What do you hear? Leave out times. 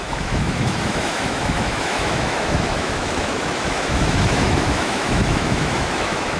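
Small sea waves washing onto a pebble beach and splashing over rocks.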